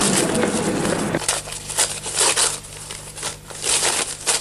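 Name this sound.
wrapping paper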